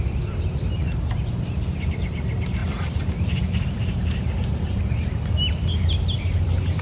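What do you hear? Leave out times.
Riverside ambience.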